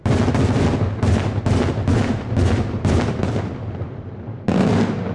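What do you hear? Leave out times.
Daytime aerial fireworks: rapid volleys of loud shell bursts and bangs, each with a short echo, coming in quick runs with brief lulls between them.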